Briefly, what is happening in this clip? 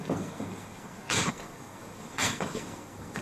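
Sharp knocks of a ball being struck by a cricket bat and bouncing off the floor and walls of a small room, echoing briefly. There are four loud knocks.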